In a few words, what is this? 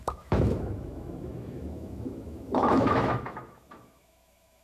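bowling ball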